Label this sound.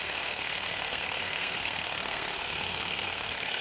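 impact wrench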